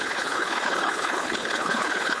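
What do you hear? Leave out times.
Sulzer 6LDA28 six-cylinder diesel of a BR Class 25 locomotive working flat out: a steady, unbroken full-power thrash, heard from the side of the moving train.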